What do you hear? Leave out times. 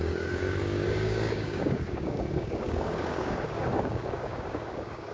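Vehicle engine running under way.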